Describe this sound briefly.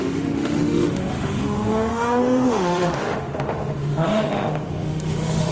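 Several big-twin bagger motorcycles racing in a pack, a BMW R18 boxer twin among Harley-Davidson and Indian V-twins. The engines rev up and fall off again and again as the riders accelerate and shut off through the corners.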